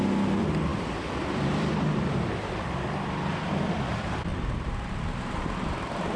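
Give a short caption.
A tinny's outboard motor running under way through choppy swells, its note rising and falling, mixed with wind buffeting the microphone and water rushing and splashing against the aluminium hull.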